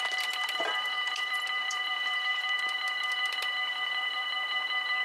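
Dutch level-crossing warning bells ringing continuously in a steady, many-toned ring, the signal that a train is approaching and the barriers are down. A sharp tick stands out about one and a half seconds in.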